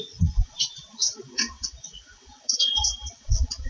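Computer keyboard being typed on: scattered, irregular key clicks.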